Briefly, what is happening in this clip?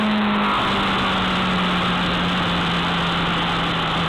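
Motorcycle engine running at road speed under heavy wind rush on the microphone.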